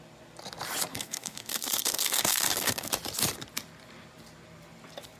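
Trading cards being handled: a scraping, rustling burst with small clicks that starts about half a second in, is loudest in the middle and dies away about three and a half seconds in.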